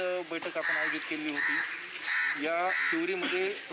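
A man speaking steadily, with a crow cawing about four times behind his voice.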